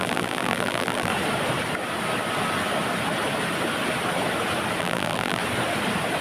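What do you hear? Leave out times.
Fast-flowing stream rushing over rocks: a loud, steady rush of water.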